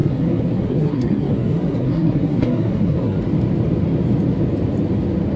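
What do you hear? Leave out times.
Jet airliner cabin noise during the descent: the engines and rushing air make a steady, loud, low rumble heard from inside the cabin, with a faint steady hum above it.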